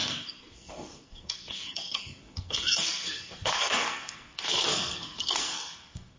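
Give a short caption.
Pioneer CT-W630R double cassette deck's buttons and tape transport mechanism clicking and clunking as play, stop and wind are pressed.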